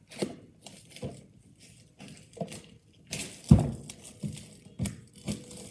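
Cardboard game box being opened by hand: scattered knocks and scrapes, then a loud thump about three and a half seconds in as the box is set down flat on the carpet. After that comes crinkling of the plastic wrapping on the contents.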